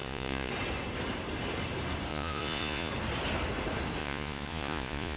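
Freight train wagons rolling past on a railway line, a steady noise that runs without a break.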